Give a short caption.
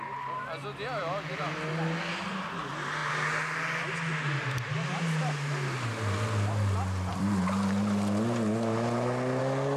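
Rally car engines driven hard through a tight bend one car after another, each revving up in rising steps and dropping sharply in pitch at each gear change or lift, over tyre noise on tarmac.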